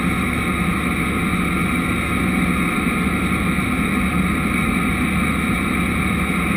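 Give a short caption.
Cessna 208B Caravan's Pratt & Whitney PT6A turboprop running at low taxi power, heard from inside the cockpit.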